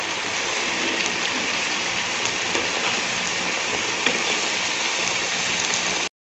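Mixed vegetables sizzling in sauce in a frying pan as they are stirred with a wooden spatula: a steady hiss with small crackles, cutting off abruptly near the end.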